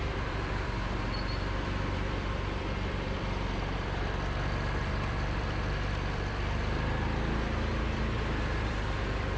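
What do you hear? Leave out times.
Engine of an Argo Aurora 8x8 950 Huntmaster amphibious ATV running steadily as the machine drives on half tracks, its pitch drifting up and down a little with the throttle.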